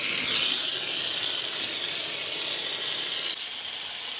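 Garden hose spray nozzle hissing steadily as the water sprays onto dry grain feed in a plastic stock tank, soaking the feed for fermenting. The spray gets a little softer about three-quarters of the way through.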